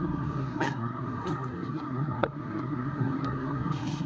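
A steady mechanical hum, with three short sharp clicks: about a second in, at a second and a half, and near two and a half seconds.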